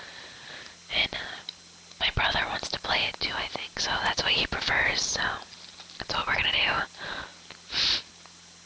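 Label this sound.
whisper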